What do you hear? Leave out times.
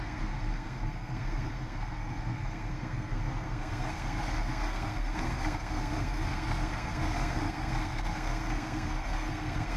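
Yamaha X-City scooter under way, its engine droning steadily under a loud rush of wind and tyre noise.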